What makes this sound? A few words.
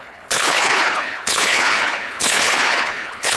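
rifle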